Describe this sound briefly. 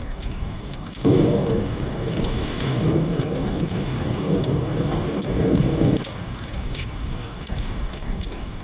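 Scattered light metallic clicks and clinks of a small object being fiddled with in the hand, over a low outdoor hum.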